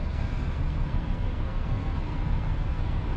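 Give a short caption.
Road traffic on a city street: a steady rumble of passing cars and trucks.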